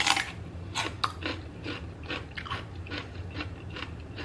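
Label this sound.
celery chewing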